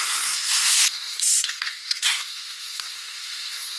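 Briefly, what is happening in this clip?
Insects chirping steadily in a high, pulsing pattern.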